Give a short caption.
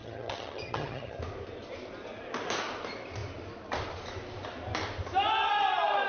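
Badminton rackets striking a shuttlecock again and again in a rally, each hit a short sharp crack echoing in a large sports hall.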